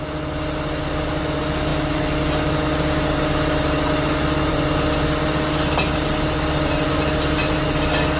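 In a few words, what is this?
engine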